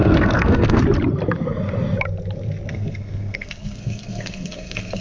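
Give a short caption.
A scuba diver breathing through a regulator, heard underwater.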